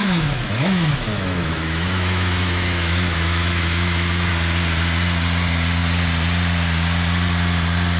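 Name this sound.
motorcycle engine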